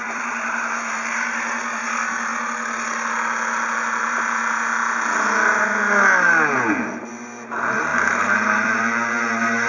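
Hand-held rotary tool (Dremel-type micro grinder) running at low speed while drilling a 2.5 mm pilot hole in an aluminium heatsink for a 3 mm tap. It is a steady motor whine. About six and a half seconds in, its pitch falls sharply and the sound briefly dips, then it picks up and runs on.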